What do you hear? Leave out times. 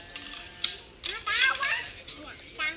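Young children talking and calling out in high voices, several short times, with a few sharp clicks in between.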